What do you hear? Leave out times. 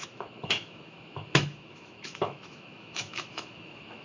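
Cleaver knocking on a wooden cutting board as garlic cloves are cut and crushed.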